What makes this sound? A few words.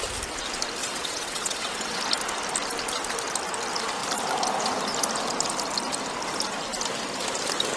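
bird bath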